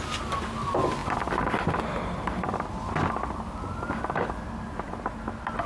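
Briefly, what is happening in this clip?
Handling noise from a camera being moved and set in place: scattered sharp clicks and knocks with fabric rustling.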